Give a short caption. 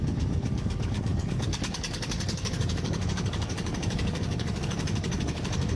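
Farm tractor's diesel engine running steadily with a rapid, even clatter.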